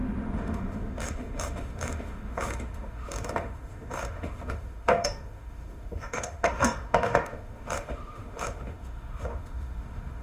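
A hand tool tightening a 1/4-inch bolt into a rubber expansion nut: irregular short clicks and rattles in small clusters. The clicks come most thickly in the middle.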